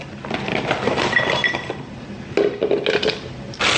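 Fruit chunks (mango and strawberry) dropping into a plastic Nutribullet blender cup, clattering in two bursts of quick knocks. Near the end comes a rustle of a plastic bag.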